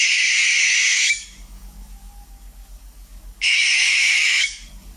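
Owl screeching: two harsh, hissing screeches of about a second each, the second coming roughly three seconds after the first.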